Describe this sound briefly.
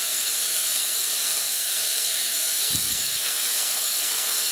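ToolMania Cut-60 air plasma cutter cutting through 11 mm steel at 50 amps with about 5 bar of air: the arc and air jet make a steady, loud hiss. A few brief low thumps come at intervals.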